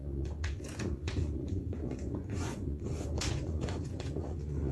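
A sheet of printer paper being folded and creased flat by hand into a paper airplane: scattered short rustles and crinkles over a low, steady background hum.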